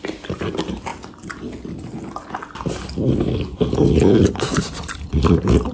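French Bulldog eating a slice of raw green vegetable from a hand and snuffling close to the microphone. The noisy mouth and breathing sounds are loudest from about three seconds in, and again just before the end.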